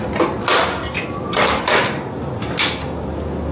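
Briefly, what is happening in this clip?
A china plate set down on a wooden tabletop.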